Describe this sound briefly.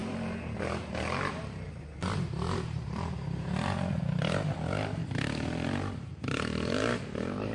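Several racing ATV (quad) engines revving hard, their pitch rising and falling over and over as the riders throttle on and off, with more than one engine often heard at once.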